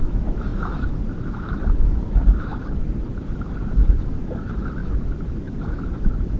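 Wind buffeting the microphone, a heavy uneven rumble with gusty peaks, over a noisy wash; it cuts off suddenly near the end.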